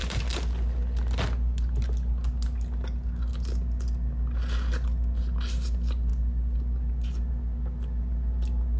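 Snow crab claw shell being cracked and broken apart by hand, in clusters of sharp crunches and snaps, with chewing between them.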